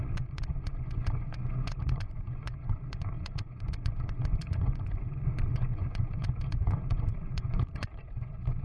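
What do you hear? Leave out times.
Wind buffeting the microphone of an action camera moving along a bumpy dirt track, a steady low rumble broken by many small clicks and rattles from the ride over the ruts.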